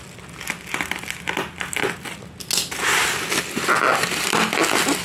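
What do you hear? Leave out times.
Plastic bubble-wrap packaging crinkling and rustling as it is handled and unwrapped.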